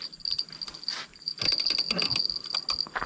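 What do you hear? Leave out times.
Spinning reel cranked steadily while reeling in a hooked patin catfish, its gears and handle giving a dense run of small metallic clicks and rattles.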